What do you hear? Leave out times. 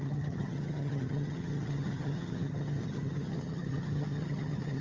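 Montgomery Ward lawn tractor's engine running steadily under load while the tractor drives through muddy floodwater.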